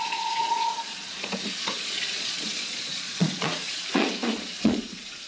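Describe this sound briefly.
Kitchen faucet running a steady stream of water into the sink.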